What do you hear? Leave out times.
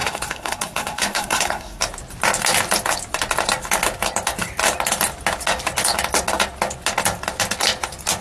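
Rainwater dripping and splashing from a gutter onto the ground: a dense, irregular run of sharp drips that goes on without a break.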